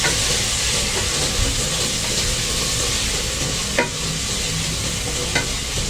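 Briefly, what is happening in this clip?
Onions and chopped tomatoes sizzling steadily in hot oil in an aluminium pressure-cooker pot as they are stirred with a wooden spatula, with a few light clicks of the spatula against the pot.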